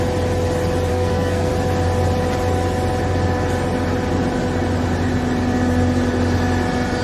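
Vertical hydraulic baler's electric motor and hydraulic pump running with a steady hum while the ram presses down into the baling chamber. A lower tone joins about halfway through and drops away near the end.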